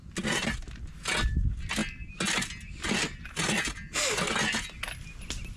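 A digging tool striking stony soil at the bottom of a pit, about one sharp stroke a second, with metal hitting earth and small stones.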